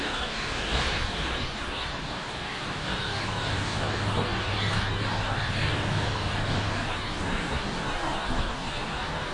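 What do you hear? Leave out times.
City street traffic: a steady wash of road noise.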